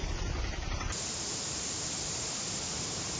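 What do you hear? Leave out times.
Steady rushing noise of fast-flowing floodwater.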